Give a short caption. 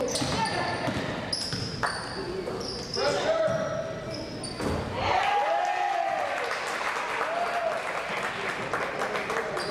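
Basketball game in a gym: a ball bouncing on the hardwood court and players' and spectators' voices, echoing in the large hall.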